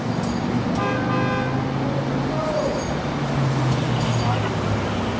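Expressway traffic with vehicle engines running, and a vehicle horn sounding once for under a second about a second in.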